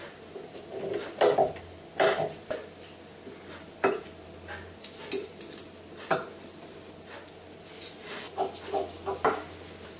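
Light metallic clicks and taps of small titanium and gold jewelry parts being fitted together and screwed with a precision screwdriver, coming irregularly. The loudest are two sharp taps close together about one and a half seconds in.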